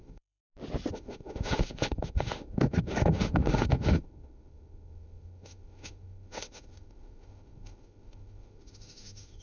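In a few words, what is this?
handling noise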